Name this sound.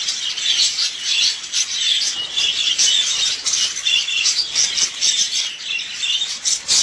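budgerigar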